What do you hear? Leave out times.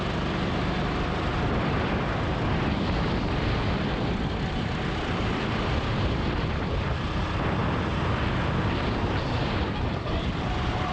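Rental go-kart engine running under load at speed, heard close up with wind rushing over the microphone.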